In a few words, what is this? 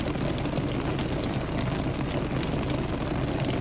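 car interior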